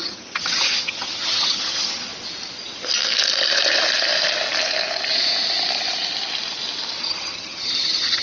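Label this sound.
pouring water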